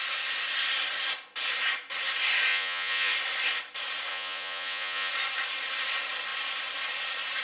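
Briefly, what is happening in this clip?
Airbrush spraying black paint.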